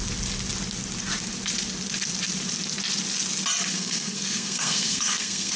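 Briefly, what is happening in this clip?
Chorizo refried beans and bacon sizzling steadily on a hot Blackstone flat-top griddle, with a low rumble under the sizzle that fades and returns.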